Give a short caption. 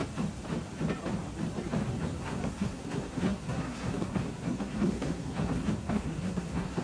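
Lancashire & Yorkshire Railway Class 27 0-6-0 steam locomotive 52322 pulling away with its train, a fast, steady run of exhaust chuffs with hissing steam. Heard from the carriage just behind the tender.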